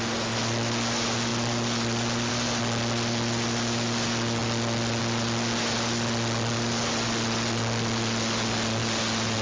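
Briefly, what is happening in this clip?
Loud wind rush on a camera riding a turning windmill sail.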